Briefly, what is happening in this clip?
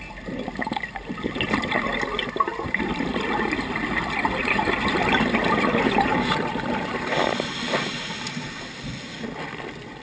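Underwater scuba breathing: bubbling and gurgling of exhaled air from a diver's regulator, in several long bursts with quieter pauses between breaths.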